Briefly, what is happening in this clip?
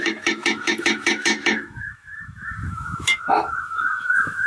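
Starchy cooking water pouring out of an aluminium pot of boiled rice as the lid is held against the rim to drain it, with metal pot-and-lid clinks.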